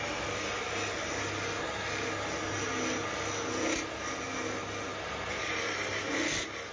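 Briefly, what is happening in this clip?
Wood lathe running while a hand-held turning chisel cuts into the spinning wooden blank: a rough, continuous scraping of the tool over a steady low motor hum. The scraping swells and eases as the cut is pressed and lifted.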